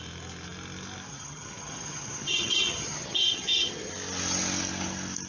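A motor vehicle engine running steadily, with four short horn beeps: two close together about halfway through and two more a moment later.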